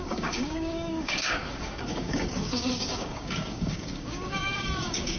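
Goats bleating in a pen: a lower bleat about half a second in and a higher one near the end. A couple of sharp knocks about one and a half seconds in are the loudest sound.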